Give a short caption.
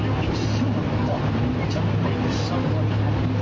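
Engine of an amphibious duck-tour boat running steadily on the water, a constant low drone under rushing wind and water noise, with passengers' voices faintly mixed in.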